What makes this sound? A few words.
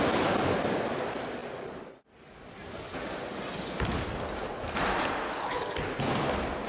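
BMX bike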